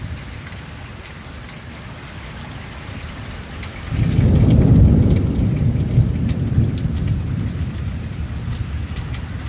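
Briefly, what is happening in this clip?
Steady rainfall with two low rolls of thunder.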